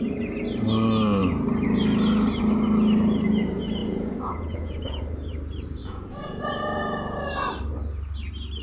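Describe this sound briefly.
Chickens clucking and calling in a wire coop.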